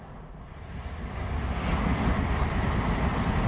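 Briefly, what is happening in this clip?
N700-series Shinkansen train running past the station platform at speed.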